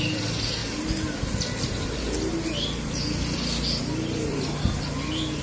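Doves cooing: a run of short, low, arched notes about once a second, with small birds chirping higher up.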